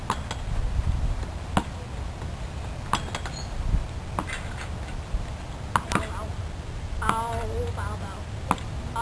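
Plastic bat hitting a swingball, a ball tethered to a pole: sharp, irregularly spaced whacks, about eight of them.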